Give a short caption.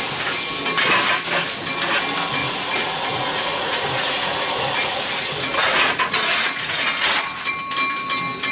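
Steam hissing loudly in the cab of the Handy Dandy No. 9 steam locomotive, broken by knocks and metal scrapes of a shovel at the open coal firebox.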